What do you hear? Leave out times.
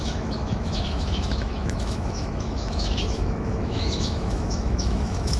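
Small birds chirping in quick, short, high notes over a steady low rumble.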